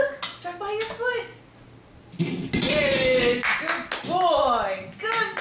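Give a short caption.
A toddler babbling in high-pitched wordless bursts.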